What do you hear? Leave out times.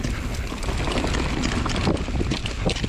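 Mountain bike descending a dirt forest trail at speed: wind buffeting the microphone over tyre roar on dirt and a constant clatter of knocks and rattles from the bike over roots and bumps.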